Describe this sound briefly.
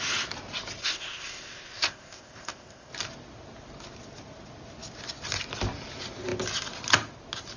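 Hands working cardstock on a cutting mat: paper rubbing and sliding, with scattered small clicks and taps.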